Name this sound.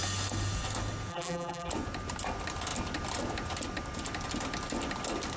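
ratchet wrench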